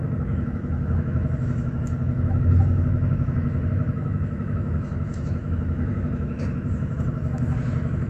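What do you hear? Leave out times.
A steady engine-like mechanical hum with several fixed pitches, and faint scattered clicks over it.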